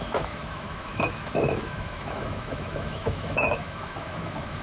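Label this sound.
glass jars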